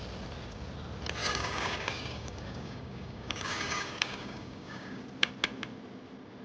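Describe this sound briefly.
Three short scraping and rustling bursts from food being prepared by hand.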